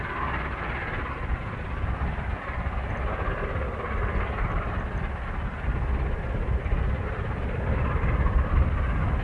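An LNER A4 Pacific three-cylinder steam locomotive working hard up a bank, its exhaust heard as a steady roar with no separate beats over a heavy low rumble.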